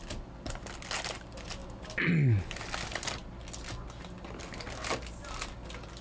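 Foil card packs crinkling and a cardboard hobby box rustling as the packs are pulled out, with scattered light clicks and taps. About two seconds in, one brief, louder sound falls in pitch.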